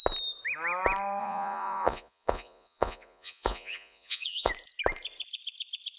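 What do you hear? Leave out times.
Cow mooing: two long, low calls.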